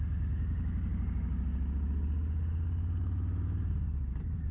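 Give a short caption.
Motorcycle engine running steadily while riding, with an even, rapid firing pulse.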